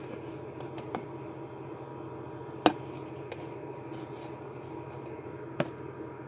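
A few light clicks and taps from a ceramic tile being handled and set on a plastic tub lid: a sharp tap about three seconds in, a softer one near six, over a faint steady room hum.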